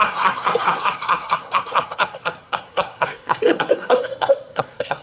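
Two men laughing heartily at a joke, in quick repeated pulses of laughter that gradually die down.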